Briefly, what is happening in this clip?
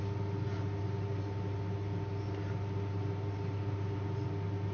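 Steady loud electrical hum with a low buzz from a running kitchen appliance. A few light clicks of a spatula against the wok as the stir-fry is pushed out into a bowl.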